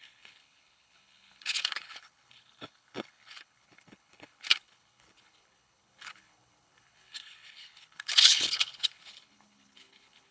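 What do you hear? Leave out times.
Sharpie marker scratching along thin vacuum-formed plastic as cut lines are redrawn, with the flexible plastic part rustling and clicking as it is held and shifted.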